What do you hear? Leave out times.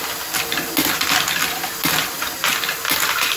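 LEGO Technic Great Ball Contraption module running.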